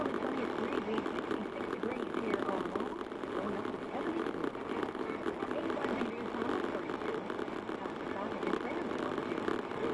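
Car radio playing a spoken news broadcast, indistinct and thin-sounding with almost no low end.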